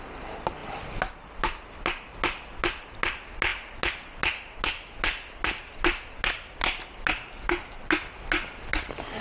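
A knife blade chopping into a wooden log: a steady run of about twenty chops, a little over two a second, starting about half a second in.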